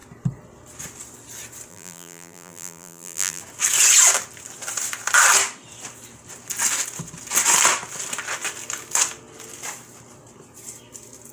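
Green husks being torn by hand off fresh ears of white corn: several separate ripping and rustling bursts, the loudest around the middle.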